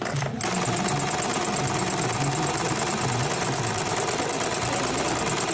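Reece 104 keyhole buttonhole machine starting up about half a second in and running its stitching cycle with a rapid, steady clatter.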